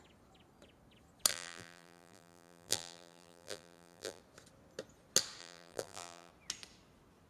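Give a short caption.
Axe blows chopping wood.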